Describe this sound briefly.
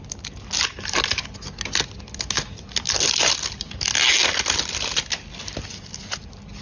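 Plastic packaging of an L.O.L. Surprise doll ball being torn open and crinkled in the hands, in irregular short bursts.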